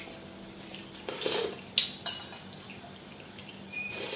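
Spoon and fork scraping and clinking on a plate during a meal, with a short scrape and then two sharp clinks about two seconds in, and another scrape near the end.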